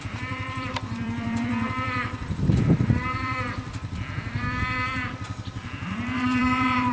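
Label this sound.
cattle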